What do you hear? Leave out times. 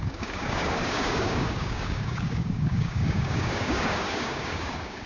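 Small waves washing and breaking against shoreline rocks, the rush swelling and fading in surges, with wind rumbling on the microphone.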